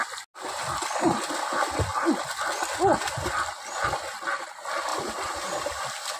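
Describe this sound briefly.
Water splashing and sloshing as people wade and swim through a shallow river, many irregular splashes.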